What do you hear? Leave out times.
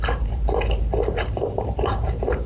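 Close-miked chewing of a mouthful of food with the lips closed: a continuous run of small wet clicks and crackles, with an occasional sharper crunch.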